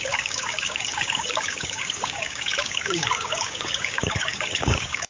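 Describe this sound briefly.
Shallow stream trickling steadily over rocks.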